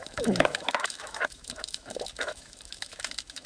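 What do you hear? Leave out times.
Continuous underwater crackling and clicking heard through a submerged camera.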